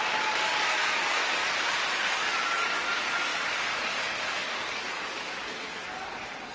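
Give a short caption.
Arena crowd applauding.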